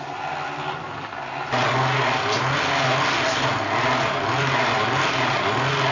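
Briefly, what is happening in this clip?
Hand-cranked bench grinder whirring as it is turned, with a small metal knife part rubbed against its spinning buffing wheel.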